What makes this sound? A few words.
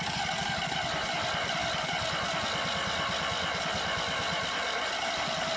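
engine starter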